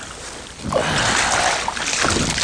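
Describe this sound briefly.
Wind buffeting the microphone on an open fishing boat, with water noise and several sharp knocks and splashes.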